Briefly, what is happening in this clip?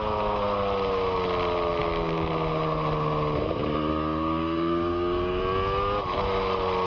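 A 1984 Yamaha RZ350's two-stroke parallel-twin engine and exhaust on the move, heard close to the exhaust silencer.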